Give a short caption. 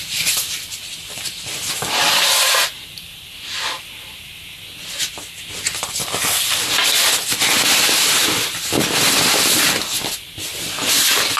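Canvas bag fabric and wrapped contents rustling and rubbing in irregular bursts as they are handled and pulled out, with a few sharp clicks along the way.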